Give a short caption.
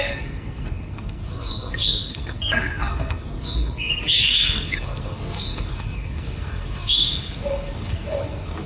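Oriental magpie-robin calling.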